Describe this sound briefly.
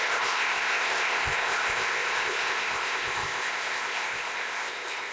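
An audience applauding after the choir's last chord dies away.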